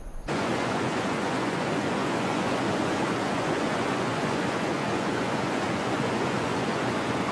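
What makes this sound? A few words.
waterfall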